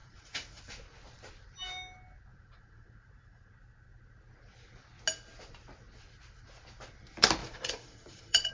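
Watercolour brush clinking and tapping against the paint palette and water jar: several sharp clinks with quiet gaps between them, some ringing briefly. The loudest comes about three-quarters of the way through.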